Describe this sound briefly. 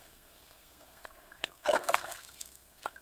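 Water sloshing and splashing at the bank in several short, irregular bursts, with a few faint clicks in between.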